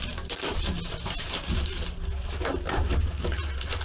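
A cardboard box of 2015 Panini Prizm baseball cards being handled and opened by hand: rustling and scraping of cardboard with a few sharp snaps, the loudest just under a second in and another near three seconds. A steady low hum runs underneath.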